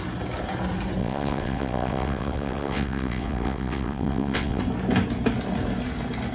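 Model train running along the layout's track: a steady low motor hum and wheel rumble that grows louder, with scattered sharp clicks from about halfway in.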